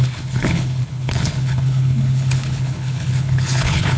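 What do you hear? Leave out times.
Light rustling and scattered soft knocks over a steady low hum.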